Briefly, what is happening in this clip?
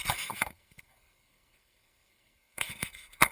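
Radio-controlled scale Land Rover Defender crawler driving over rocky ground.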